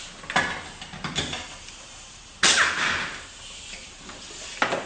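Metal parts of a Nissan RE4R01A automatic transmission being handled and coming apart as the last bolt is out and the rear support is lifted off: a few light knocks, then a loud metal clank with a short scrape about two and a half seconds in, and another sharp knock near the end.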